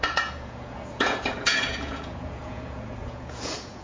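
Metal tongs clinking against a metal skillet as seared bison chunks are lifted out onto a plate of pasta. There are two quick ringing clinks near the start, then three more a little over a second in.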